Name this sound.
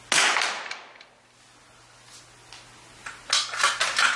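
rifle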